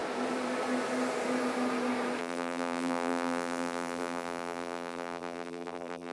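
Berlin U-Bahn H97 train running past along the platform: steady rushing rail and wheel noise. A steady electric hum from its traction drive stops about halfway through.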